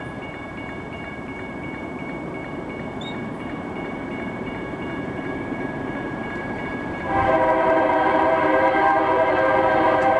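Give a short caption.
Diesel locomotive's multi-chime air horn blowing for the grade crossing as a BNSF stack train approaches.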